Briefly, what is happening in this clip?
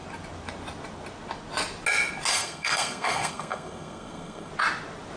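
Steel scriber scratching short dashes onto an aluminium sheet along the edge of a steel square, a faint tick for each stroke.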